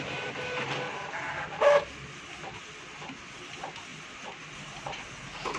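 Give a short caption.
Epson L1300 inkjet printer running with its cover off.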